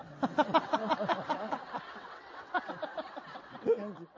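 Laughter: a run of quick ha-ha pulses in the first two seconds, then a few shorter laughs near the end.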